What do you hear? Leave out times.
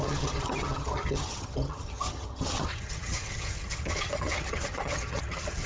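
Leafy godeulppaegi greens rustling and crackling as handfuls are dropped into a plastic kimchi container and pressed down by hand over coarse salt.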